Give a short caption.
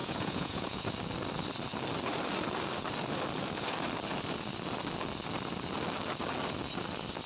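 Gas welding torch flame hissing steadily while it heats and welds a crack in an aluminium alloy wheel.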